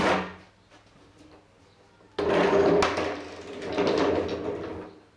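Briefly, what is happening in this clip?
A wooden frame on casters is set down on a concrete floor with a thump.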